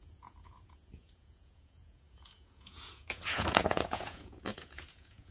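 A picture book's paper page rustling as it is turned and the book is handled, starting a little past halfway and loudest for about a second.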